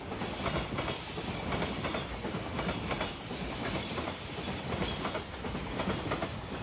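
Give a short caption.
A JR Freight container train passing close by, its string of loaded container wagons rolling over the rails with a steady rumble and a rapid clatter of wheels over rail joints.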